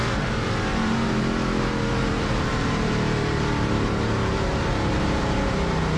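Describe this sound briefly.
Drag truck's engine heard from inside the cab during a drag-strip pass. It runs loud and steady at the line.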